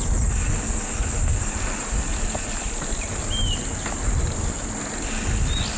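Wind rumbling on the microphone of a rider cycling along, under a steady high-pitched insect buzz, with two brief chirps about three and five and a half seconds in.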